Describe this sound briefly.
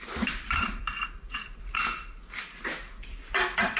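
Steel tools and hardware (a nut, a bolt and a ball joint press) clinking and clattering as they are picked up and handled.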